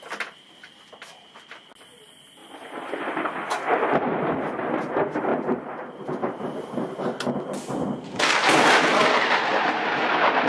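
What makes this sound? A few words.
thunder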